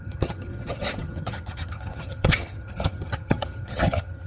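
Styrofoam packaging insert rubbing and creaking in the hands as a small HO-scale model locomotive is worked out of it, with a string of short, irregular scrapes and clicks.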